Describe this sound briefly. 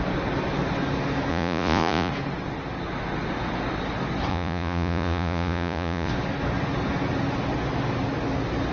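Drilling-rig machinery running steadily with a low rumble.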